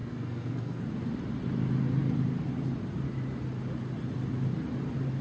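A low, steady engine rumble with a hum in it, swelling about one and a half seconds in and easing off near the end.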